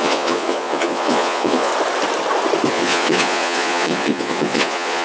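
Steady rush of fast river water around a turning fishwheel, with irregular sharp knocks on wood, two or three a second, from the wheel and from freshly caught chum salmon flopping in its wooden catch box.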